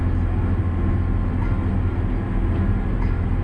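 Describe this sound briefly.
In-cab sound of a JCB Fastrac 8310 tractor driving on a paved road: its diesel engine drones steadily under load at road speed, mixed with road and cab noise.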